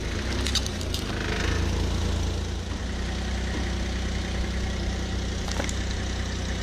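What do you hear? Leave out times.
A car engine idling while a slowly rolling tyre crushes small objects on concrete, with sudden cracks and crunches.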